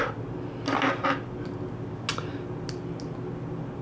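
Handling noise of makeup items, a compact and a brush being picked up and moved: two short rustles about a second apart, then two sharp little clicks.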